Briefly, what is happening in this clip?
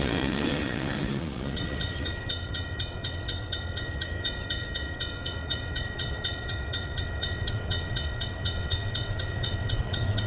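Freight cars of a CN freight train rolling past.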